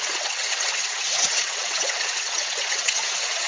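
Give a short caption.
A small burn flowing and trickling steadily, with a few faint clicks scattered through it.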